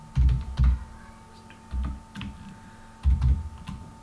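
Typing on a computer keyboard: about seven irregularly spaced keystrokes, each with a dull thud.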